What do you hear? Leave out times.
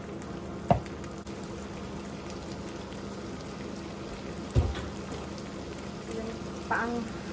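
Sardines, onion and tomato sizzling steadily in a nonstick frying pan.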